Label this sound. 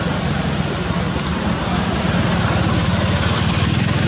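engine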